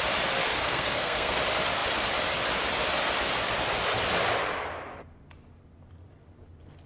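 75,000-volt electric arc discharging: a loud, dense crackling hiss that dies away over about a second, some four and a half seconds in.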